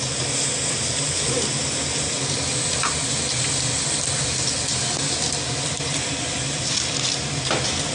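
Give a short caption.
Youtiao (Chinese fried dough sticks) deep-frying in hot oil, a steady sizzle. Occasional sharp clicks come as the sticks are turned and lifted out with long chopsticks into a wire basket.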